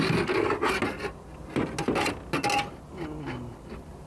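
Clattering, rustling and knocks of a caught trout being handled and laid against a measuring ruler: a busy burst of clatter in the first second, then a few separate knocks.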